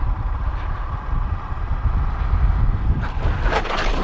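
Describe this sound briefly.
Motorcycle running at low speed with wind rumbling on the helmet microphone.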